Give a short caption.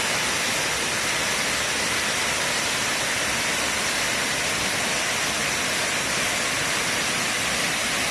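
Multi-tiered waterfall.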